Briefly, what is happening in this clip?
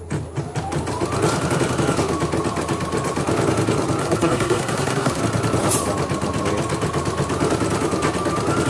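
CNY portable embroidery machine stitching at speed on a test run after repair: a fast, even rattle of the needle mechanism over a motor whine.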